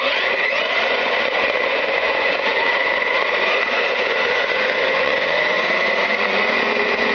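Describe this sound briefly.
Traxxas UDR RC truck's electric motor and drivetrain whining, rising and falling in pitch with speed over a steady rushing noise of tyres on gravel.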